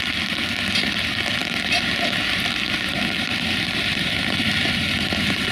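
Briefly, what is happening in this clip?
Rain falling, dense with sharp close drop clicks and a steady hiss.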